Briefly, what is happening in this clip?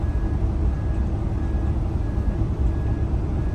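Scania L94UB city bus heard from inside the passenger cabin: a steady engine and drivetrain rumble.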